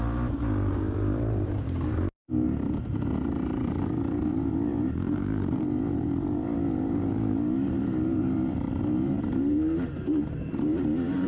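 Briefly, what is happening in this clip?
KTM adventure motorcycle engines revving and running under load, their pitch rising and falling with the throttle.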